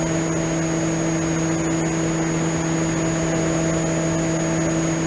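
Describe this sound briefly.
Onboard audio of an AR900 FPV plane's BrotherHobby 3115 900 kV brushless motor and propeller running at steady cruise throttle, heard as a steady drone over a hiss of rushing air.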